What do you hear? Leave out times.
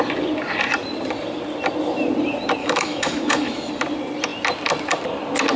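Master Lock M115XKADLF weatherproof padlock and a metal slide-bolt door latch being worked by hand as the lock is hooked on and locked.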